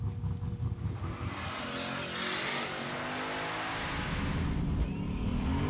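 Turbocharged LS V8 (an LQ9 cast-iron block stroked to 6.8 litres) revving hard, choppy and pulsing at first, then pulling through a long run with rising pitch and a heavy rushing hiss. The pitch climbs once more near the end.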